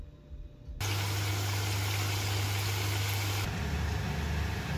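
Oven running with a steady fan hum and hiss that starts suddenly about a second in. Partway through the hiss drops away, leaving a lower, wavering hum.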